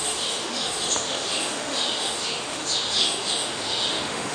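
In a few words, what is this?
bird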